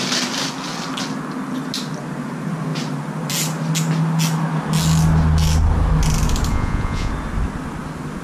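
A new spinning reel is unwrapped from a crinkling plastic bag with scattered clicks. Its handle is then cranked, and the gears and rotor turn with a steady whirr, loudest about halfway through. The reel runs freely and smoothly. A thin, high steady tone comes in near the end.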